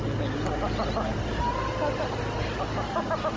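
Steady low outdoor rumble under two short runs of rapid, repeated high bird calls, one about half a second in and one near the end.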